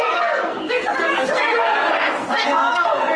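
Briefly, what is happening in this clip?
A crowd of young people shouting and cheering over one another in a loud, continuous hubbub of overlapping voices, urging on players in a party game.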